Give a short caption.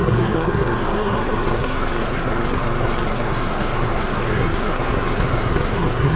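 John Deere 5055E tractor's three-cylinder diesel engine running steadily at a constant speed while the tractor moves over a wooden trailer deck.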